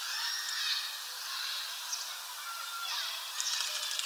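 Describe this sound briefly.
Great tit bathing in a shallow plastic tub of water, splashing in several short bouts.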